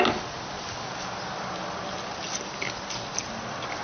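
A short, loud knock about a quarter second in, then faint handling sounds as a slice of smoked brisket is pulled apart by hand: a few soft ticks and clicks over a low background.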